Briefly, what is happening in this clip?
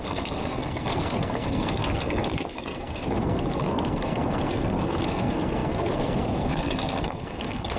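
Mountain bike riding fast down a loose gravel trail, heard from a camera on the rider: wind rushing over the microphone and tyres crunching over stones, with rattling from the bike.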